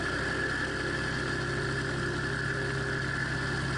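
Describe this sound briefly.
Single-engine light airplane's piston engine and propeller running steadily at low power while taxiing, heard from under the wing.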